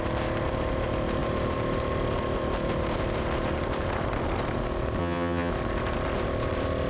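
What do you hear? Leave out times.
Go-kart engine running hard, heard from the driver's seat.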